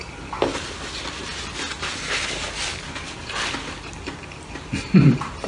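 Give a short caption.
Close-up eating sounds of a man eating with his hands, with soft scattered mouth and handling noises.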